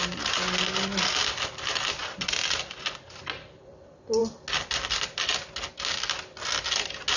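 Metal dirham coins clicking and clinking in quick runs as they are picked up, counted and stacked by hand. There is a pause of about a second near the middle.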